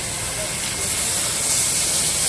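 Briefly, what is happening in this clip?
High-pressure disinfectant sprayer on fire-fighting equipment running: a steady engine rumble under a continuous hiss of spray.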